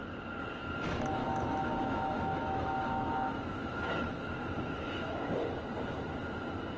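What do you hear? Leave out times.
Running noise of a Kintetsu Series 23000 Ise-Shima Liner electric express, heard from inside the train.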